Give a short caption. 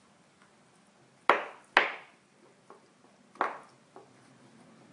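Hard hoof chew knocking against a wooden floor as a puppy gnaws and shifts it.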